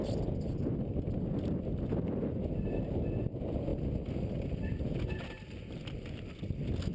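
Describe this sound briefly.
Mountain bike riding fast down a gravel trail: a steady rumble of tyres on loose gravel mixed with wind buffeting the camera microphone.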